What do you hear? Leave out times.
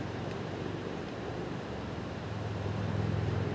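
Steady rushing of a high-running river.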